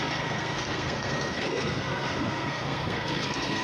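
Motorcycle riding at a steady speed: a constant engine hum mixed with road and wind noise.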